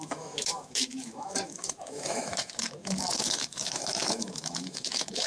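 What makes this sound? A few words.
foil wrapper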